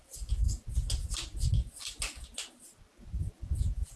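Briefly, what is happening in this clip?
Irregular light clicks and taps with dull low thumps, as hands work at a small plastic cup.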